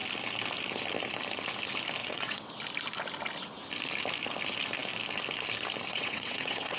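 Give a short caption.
Water running from a tap and splashing onto the ground, a steady hiss.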